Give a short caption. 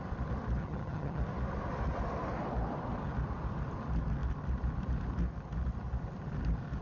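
Wind buffeting the microphone of a handlebar-mounted camera on a road bike at speed, a steady heavy rumble, with tyre and road noise underneath.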